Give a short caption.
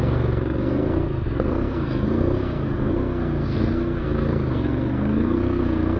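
ATV engine running as the machine is ridden over a rough, rocky trail, its revs rising and falling again and again, with clatter from the machine over the rough ground.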